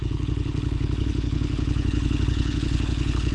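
KTM adventure motorcycle's twin-cylinder engine running at low revs with a steady, even pulse as the bike crawls over loose rock.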